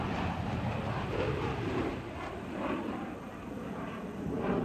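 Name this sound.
jet aircraft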